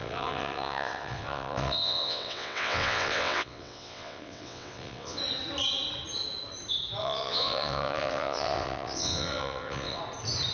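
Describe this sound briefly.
Live basketball game sounds in a large gym: a basketball bouncing on the hardwood court, short high sneaker squeaks, and players and spectators shouting and talking, echoing in the hall.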